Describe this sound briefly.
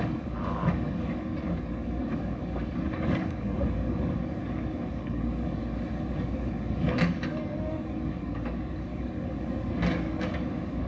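JCB backhoe loader's diesel engine running steadily under hydraulic load.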